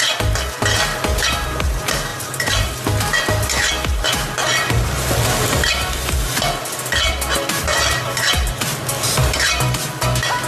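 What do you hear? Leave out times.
Metal spatula scraping and clacking against a stainless-steel wok in irregular strokes while sliced shiitake mushrooms, garlic and ginger are stir-fried, with a light sizzle of the frying.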